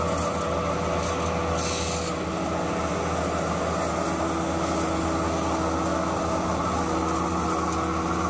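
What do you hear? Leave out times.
A 198C three-phase electric hammer mill with cyclone and a 260C pellet mill running together, a loud steady machine drone with a held whine over a low hum, while alfalfa is fed in and ground and pressed into pellets.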